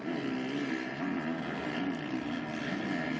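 Motocross bike engines running hard on the track, their pitch rising and falling as the riders work the throttle.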